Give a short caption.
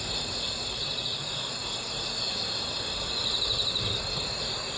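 Crickets (Gryllidae) calling together in a steady, high-pitched, finely pulsing chorus. One trill swells louder for a moment late on.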